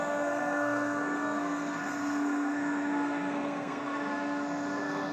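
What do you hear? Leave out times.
Carpet-cleaning wet vacuum (extractor) running steadily with a whining motor hum and a suction hiss as its hand upholstery tool is drawn over a pile prayer rug. The main note drops out briefly a couple of times.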